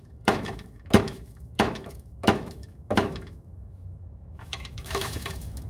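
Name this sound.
mallet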